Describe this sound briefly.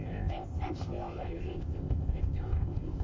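People talking among themselves over a steady low engine drone.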